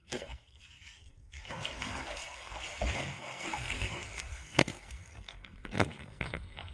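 A big rohu thrashing and splashing at the surface as it is hauled out on a fishing pole, then a sharp knock and the fish flopping on the wet grassy bank.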